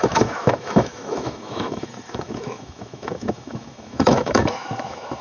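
Plastic panels of a YakAttack BlackPak Pro crate knocking and clicking against each other as the last, tricky side panel is worked into place, with two sharp snaps a little before the end.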